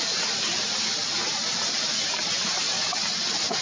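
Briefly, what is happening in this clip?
Steady high-pitched hiss of outdoor ambience.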